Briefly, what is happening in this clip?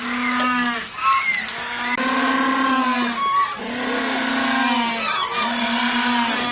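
Humboldt penguin braying.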